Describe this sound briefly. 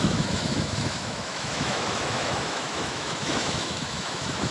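Small sea waves washing in and swirling through boulders on a sandy shore, a steady hiss of surf.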